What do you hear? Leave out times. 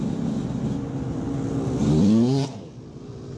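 2000 Yamaha YZ125 two-stroke dirt bike revving up through the gears as it rides off, the engine note fading into the distance.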